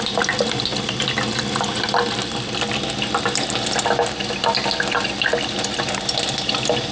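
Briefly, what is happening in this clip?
Water running from a kitchen tap and splashing, with many irregular small splats and drips as a cat drinks from the stream.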